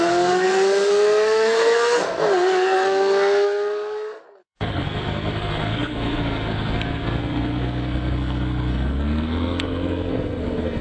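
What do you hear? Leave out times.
An engine accelerating hard, its pitch climbing with one gear change, cuts off suddenly.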